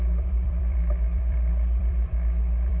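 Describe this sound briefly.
Deadrise oyster workboat's inboard engine running steadily, a loud even low drone.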